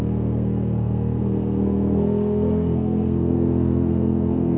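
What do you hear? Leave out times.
KTM 1290 Super Adventure S V-twin engine through an aftermarket Wings exhaust, heard from the rider's seat while riding. The note holds fairly steady with small shifts in pitch.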